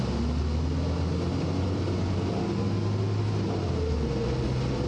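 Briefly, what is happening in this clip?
A New Flyer D40LF transit bus's Cummins ISL six-cylinder diesel and Voith automatic transmission under way, heard inside the cabin. A low engine drone comes and goes, and a whine glides up and down in pitch several times as the bus speeds up and slows, over steady road noise.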